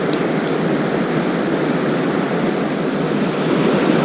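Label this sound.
river water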